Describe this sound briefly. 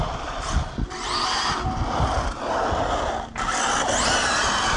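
Arrma Mojave 8S brushless electric RC desert truck driving on asphalt: its motor and drivetrain whir and swell and fade with the throttle, with tyre noise on the pavement.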